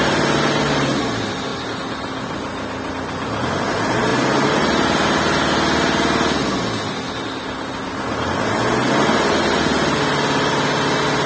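2001 Kia Carnival's 2.9-litre turbo diesel engine revved to about 2,000 rpm and let back down, its pitch rising and falling three times, each rev held for a few seconds.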